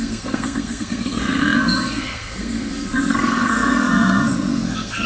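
Koala bellowing: deep, rasping, snore-like calls in long drawn-out phrases of one to three seconds, broken by short pauses.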